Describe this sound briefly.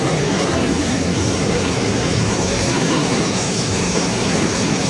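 Plastic woven bag crushing and washing line running: a loud, even din of motors and water churning shredded plastic flakes in the washer tank, with a steady low hum underneath.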